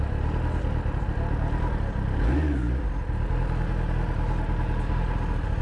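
Kawasaki ZX-10R's inline-four engine running at low revs as the bike rolls off slowly, with a brief rise in revs about two and a half seconds in.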